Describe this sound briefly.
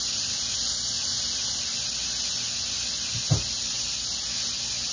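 Salmon fillets sizzling steadily in olive oil in a non-stick skillet, a high even hiss.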